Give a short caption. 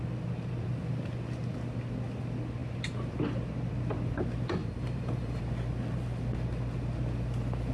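Steady low hum inside a Shinkansen passenger car as the train pulls slowly out of the station, broken by a few short clicks and knocks.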